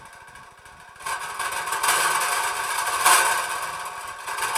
Sound effects > Objects / House appliances
Contact mic recording of knives and forks being banged. Recorded on zoom h2.